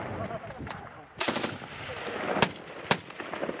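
Machine-gun fire over a rushing background noise: a short burst about one and a half seconds in, then two single loud shots about half a second apart, with fainter shots scattered between.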